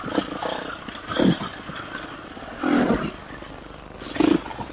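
Husqvarna FE 350 four-stroke single-cylinder dirt bike engine on the trail, revving in three short throttle bursts about a second and a half apart, with quieter running in between.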